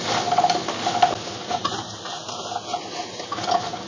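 Wooden spatula stirring and tossing fried chicken pieces in a sticky sauce in a pan, coating them. It makes faint, irregular taps and scrapes.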